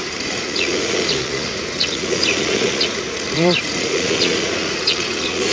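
A small bird repeating short, high, falling chirps about once or twice a second over a steady low rumble of outdoor background noise. A brief voice-like call sounds about two-thirds of the way in.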